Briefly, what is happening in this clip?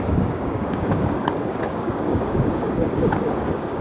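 Water rushing and foaming along the hull of a Dehler 37 sailing yacht moving at about seven to eight knots, with wind buffeting the microphone.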